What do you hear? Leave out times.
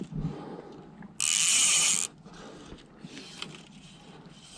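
Fly line being stripped in by hand in short pulls, each a soft high zip.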